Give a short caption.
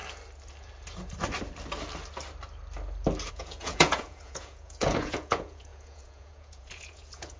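Scattered knocks and taps from handling raw meat with a kitchen knife on a cutting board.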